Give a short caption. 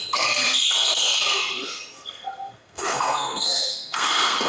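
Doubles badminton rally in a large indoor hall: rackets striking the shuttlecock and players moving and calling out, in a series of sudden loud bursts that echo.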